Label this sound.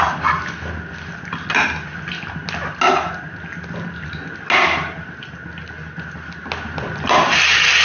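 frying pork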